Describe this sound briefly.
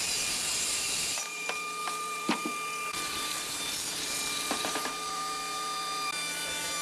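Spindle moulder cutting along the edge of a wooden board as a power feeder drives it past the cutter: a steady machine tone under loud cutting noise.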